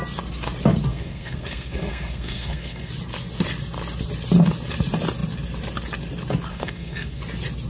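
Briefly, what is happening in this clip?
Wooden spoon stirring Alfredo sauce base in a pan, a stick of butter melting in it.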